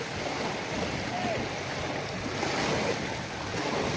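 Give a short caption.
Sea surf washing in and out, its hiss swelling and falling back several times.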